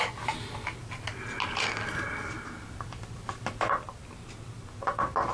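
Small plastic clicks and taps from handling an orange plastic pill bottle and its white snap cap on a counter, with a louder tap about one and a half seconds in and a quick run of clicks near the end.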